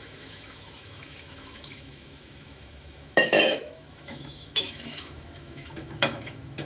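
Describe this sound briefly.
Water poured into hot fried masala in a steel kadai hisses and sizzles briefly.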